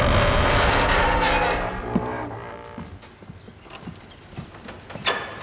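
A deep boom with a long ringing tail that fades away over about three seconds, like a drum-hit transition sting, followed by a few faint knocks.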